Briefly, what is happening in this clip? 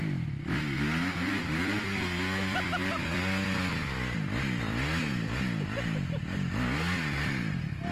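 Dirt bike engine revving hard while the bike is bogged down in deep mud with its rear wheel spinning: quick up-and-down blips of the throttle.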